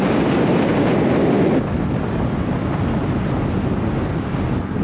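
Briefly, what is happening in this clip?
Steady rushing wind noise on the microphone over the rumble of a car driving, shifting in level abruptly a few times.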